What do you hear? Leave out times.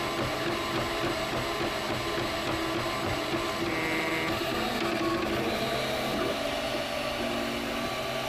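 MakerBot Replicator 3D printer printing.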